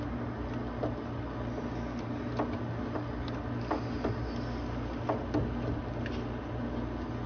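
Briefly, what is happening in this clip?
A few light, irregular metal clicks and knocks as a wrench works the nut of the battery holder on a mini jeep from behind the battery, over a steady low background hum.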